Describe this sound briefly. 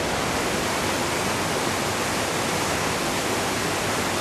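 Water rushing over rocks in a steady, unbroken hiss.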